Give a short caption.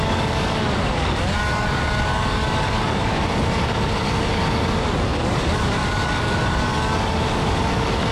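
Onboard sound of a fifth-scale RC rally car driving on a paved road. Its motor holds a steady pitch.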